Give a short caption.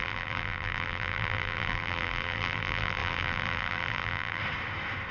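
Wind rushing over the microphone of a bicycle-mounted camera while riding, with rumble from the tyres rolling on cracked asphalt.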